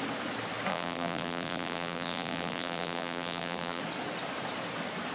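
Steady outdoor background noise, an even hiss with no clear source, with a few faint high chirps in the middle.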